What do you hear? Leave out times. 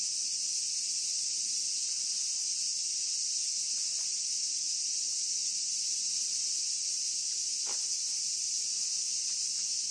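A dense, steady chorus of cicadas, high-pitched and loud throughout.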